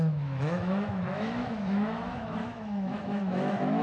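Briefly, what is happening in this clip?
Opel rally cars driving hard past the roadside, one after another. Their engines rev up through each gear, drop sharply at each shift, and fade and return as each car passes.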